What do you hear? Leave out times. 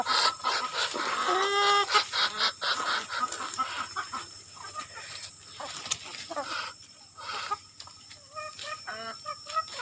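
Chickens clucking.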